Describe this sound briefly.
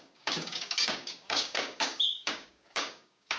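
Group percussion on found objects such as sticks and boards.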